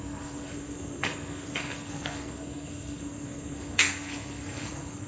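A handful of short, sharp clicks and taps, the loudest about three and a half seconds in, over a faint steady hum.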